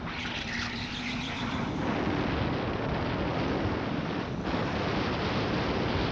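Electric go-kart at speed, heard mostly as wind rushing over the onboard action camera's microphone, mixed with tyre and drivetrain noise. A faint steady whine fades out about one and a half seconds in, after which the rushing noise carries on unbroken.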